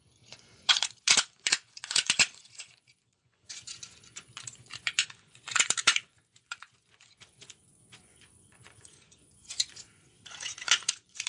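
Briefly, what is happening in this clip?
Plastic model truck kit being crushed under flip-flops.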